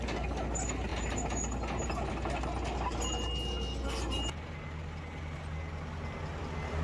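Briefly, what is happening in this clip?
Diesel engines of a Komatsu D21A bulldozer and dump trucks running under work, a dense steady engine noise, with short high beeps a few times.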